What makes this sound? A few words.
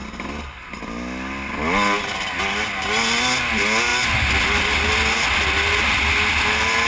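dirt bike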